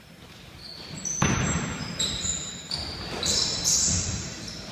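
A basketball being dribbled on a wooden gym floor: after a quiet start, a run of bounces about every half second begins about one and a half seconds in, with short high squeaks of sneakers on the floor among them.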